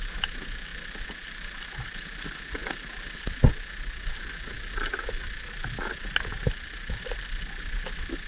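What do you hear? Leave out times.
Underwater coral-reef ambience: a faint, irregular crackle of small clicks and pops over a steady hiss.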